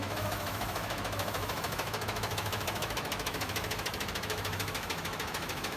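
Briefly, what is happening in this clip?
DTF printer and its powder shaker running together.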